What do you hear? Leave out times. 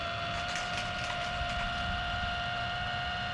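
Steady whine of a small electric motor at a fixed pitch.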